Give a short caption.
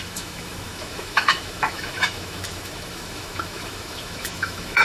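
A metal spoon clinks and taps against the plate a few times while fish is picked apart.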